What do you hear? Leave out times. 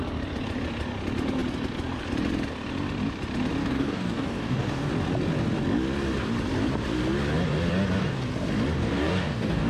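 Husqvarna enduro dirt bike engine ridden off-road, its pitch rising and falling again and again as the throttle is worked.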